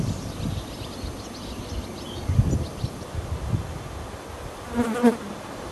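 A flying insect buzzing close to the microphone, coming and going, with a short, clearer buzz about four and a half seconds in.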